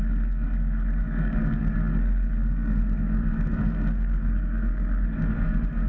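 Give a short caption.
Ford Mustang cruising at steady highway speed, heard from inside the cabin: a constant engine drone over road and tyre noise.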